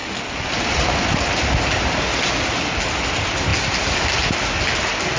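Steady rain falling, an even hiss, with a few low thumps about one and a half, two and nearly four and a half seconds in.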